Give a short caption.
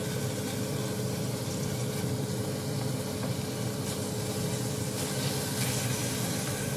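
Sliced meat sizzling as it fries in a small stainless-steel saucepan on an induction hob, stirred with wooden chopsticks, with a steady hum underneath.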